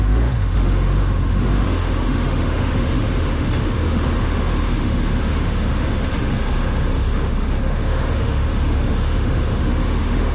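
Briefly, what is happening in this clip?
BMW R1250 GS Adventure's boxer-twin engine running under way, heard close from on board with a strong low rumble.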